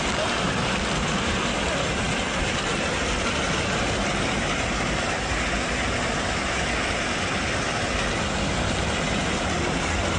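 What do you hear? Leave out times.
Steady rush of running water, an even hiss-like noise that holds unchanged throughout.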